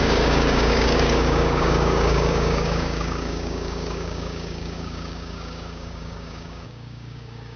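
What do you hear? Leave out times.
Gas engine of a Troy-Bilt Storm Tracker 2890 tracked snowblower running steadily as it blows snow.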